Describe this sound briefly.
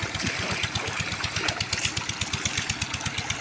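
Small engine of an irrigation pump set running steadily with an even, rapid pulse, with water gushing from a lay-flat pipe.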